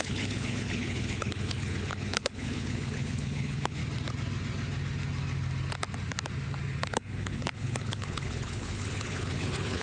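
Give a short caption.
2002 Chevrolet Silverado's 6.0-litre V8 running with no exhaust system fitted, so the engine is heard unmuffled and loud.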